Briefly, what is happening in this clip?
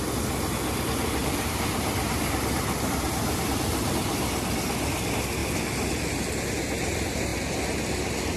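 Minneapolis Moline corn sheller running steadily while shelling ear corn, its augers pouring shelled kernels into a wagon.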